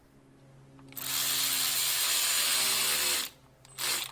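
Handheld cordless power driver running for about two seconds while tightening a hose clamp on a cooling-system hose, its pitch dropping as the clamp snugs down. It follows with a short burst and a second one at the very end.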